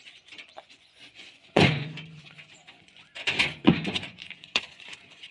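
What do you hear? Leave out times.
Fired clay bricks clinking and knocking against each other as they are passed down and stacked into a steel tractor trolley: irregular sharp clacks with a short ring.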